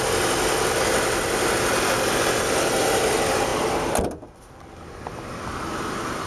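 The Sonata Hybrid's 2.4-litre four-cylinder petrol engine runs steadily, having just started on its own from electric mode. About four seconds in there is a thud, and the engine becomes suddenly much quieter, as when the hood is shut over it.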